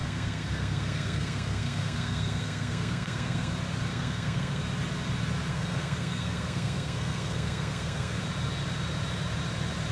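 Off-road 4x4's engine idling steadily, a low even hum that holds the same level throughout.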